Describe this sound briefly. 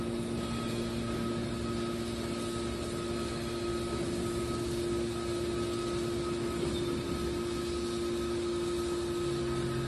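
Hydraulic scrap metal baler running: the steady hum of its hydraulic power pack as the cylinders swing the heavy lid closed.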